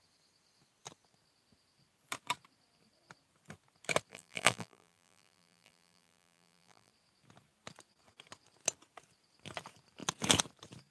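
Handling noise from a phone being moved about: scattered clicks and short rustling, scraping bursts against the microphone, loudest around four and a half seconds in and again near the end.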